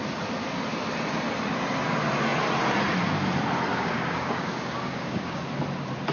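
Road traffic: cars driving past on a busy urban road as a steady rush of engine and tyre noise. One passing car swells to the loudest point about two and a half seconds in. A few short clicks come near the end.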